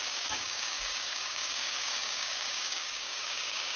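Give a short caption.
Chicken pieces sizzling in hot oil in a nonstick frying pan over above-medium heat: a steady frying hiss, with two sharp clicks along the way.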